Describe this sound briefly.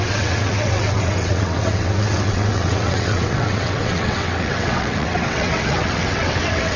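Steady rushing noise with a low hum as hoses play on a burning fuel tanker, with people's voices in the background.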